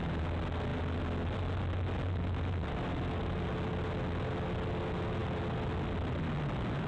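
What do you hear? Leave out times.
Onboard sound of a radio-controlled aerobatic plane's 3W gasoline engine and propeller running in flight, loud and steady, with wind rushing over the microphone. The engine note rises and falls a few times.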